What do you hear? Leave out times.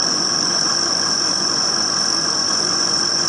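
CNC milling machine cutting a metal plate with an end mill under flood coolant.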